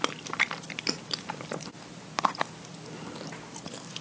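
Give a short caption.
Close-miked chewing of soft, sticky habutae mochi (rice cake).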